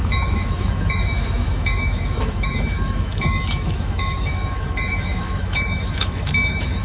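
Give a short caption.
Diesel locomotive running in the distance as it begins to pull forward, a steady low rumble.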